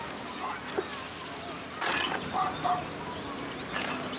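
Birds chirping in short calls over a faint outdoor background, with a brief rustle about two seconds in.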